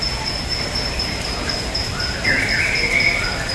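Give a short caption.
Rain falling steadily.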